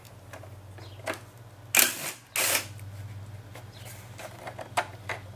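Cordless drill-driver spinning in two short bursts about one and a half seconds in, backing a bolt out of a push mower's cover, among light clicks and taps of the tool against the deck. A steady low hum runs underneath.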